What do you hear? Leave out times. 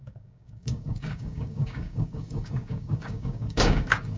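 Wood fire crackling inside a ring-topped wood cook stove: many sharp crackles over a low rumble.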